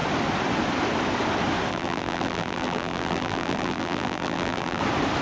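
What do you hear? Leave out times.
Mountain creek rushing and splashing over rocks in a steady cascade.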